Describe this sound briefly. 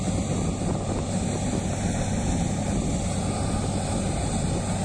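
Borewell drilling rig's diesel engines running steadily, a loud continuous low drone.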